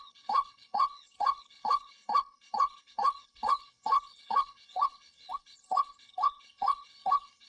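White-breasted waterhen calling: one harsh note repeated at a steady rate of about two a second, each note falling in pitch, with one weaker note a little past the middle.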